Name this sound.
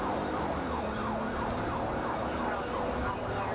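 siren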